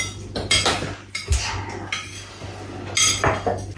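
Metal forks and cutlery clinking against ceramic dinner plates as people eat: a handful of irregular sharp clinks, the loudest a little after three seconds in.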